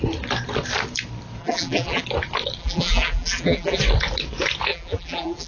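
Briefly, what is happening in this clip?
Close-miked wet eating sounds of creamy shrimp alfredo pasta: noodles being slurped and chewed, with many irregular sticky mouth clicks and smacks.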